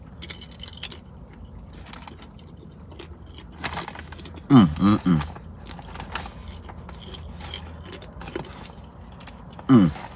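A person chewing crunchy nacho tortilla chips, with faint scattered crunches. Short vocal sounds falling in pitch come about four and a half seconds in, twice in quick succession, and once more near the end; they are the loudest sounds.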